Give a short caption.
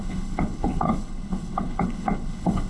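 Stylus pen ticking and tapping on a tablet's writing surface while handwriting: a faint, irregular string of small clicks.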